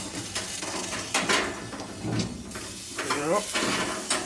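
Metal utensil clicking and knocking against a rotisserie spit and oven rack as sauce is worked onto a roasting rabbit, several separate strikes, with a short rising squeak about three and a half seconds in.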